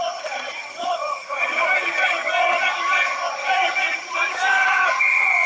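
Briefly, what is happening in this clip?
Spectators and players calling out indistinctly during a rugby match, with two short blasts of a referee's whistle.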